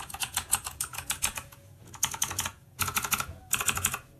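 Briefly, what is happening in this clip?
Computer keyboard being typed on quickly: rapid runs of clicking keystrokes in bursts, with short pauses between them.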